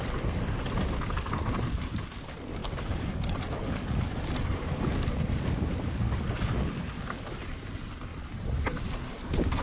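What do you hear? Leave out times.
Mountain bike descending a dry, rocky dirt singletrack at speed: wind buffeting the camera's microphone over the rumble of tyres on dirt, with frequent knocks and rattles from the bike as it hits bumps.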